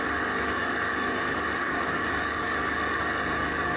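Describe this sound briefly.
Motorcycle running at road speed, its engine note shifting a few times, under steady wind and wet-road noise on the bike-mounted camera.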